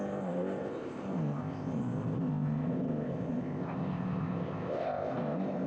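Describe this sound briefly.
Several Porsche sports car engines running hard on a racetrack, overlapping as cars follow one another, each note climbing steadily in pitch under acceleration and dropping sharply at upshifts.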